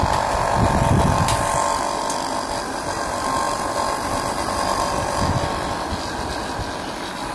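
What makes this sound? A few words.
centrifuge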